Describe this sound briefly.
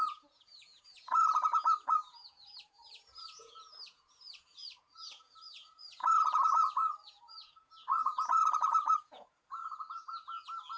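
Zebra dove (perkutut) singing.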